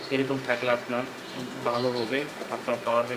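A man speaking, in a lecturing manner, with short pauses between phrases.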